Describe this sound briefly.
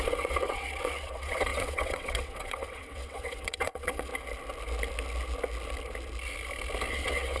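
Mountain bike riding over a dirt singletrack, heard from a handlebar-mounted GoPro.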